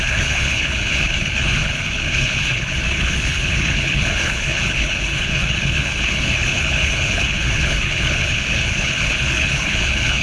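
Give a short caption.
Motorcycle riding at steady highway speed: a constant drone of engine and tyres mixed with wind rushing over the microphone.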